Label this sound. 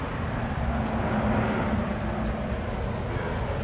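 vehicle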